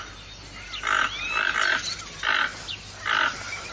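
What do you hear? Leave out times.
Female toucan calling.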